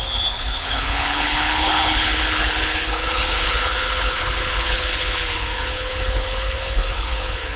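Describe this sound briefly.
Motor and propeller of a radio-controlled paramotor paraglider in flight.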